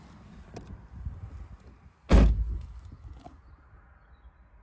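Mazda MX-5's car door pulled shut with one loud thud about two seconds in, after some shuffling and rustling as someone settles into the seat; the outside background is quieter once it is closed.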